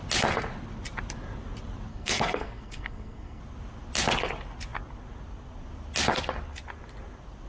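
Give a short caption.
Air revolver, CO2-powered, firing .177 homemade darts.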